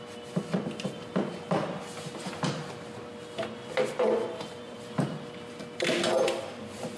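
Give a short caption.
Plastic air intake snorkel being pushed and worked onto the air box and throttle body by hand: scattered clicks and knocks of hard plastic with a few rubbing scrapes.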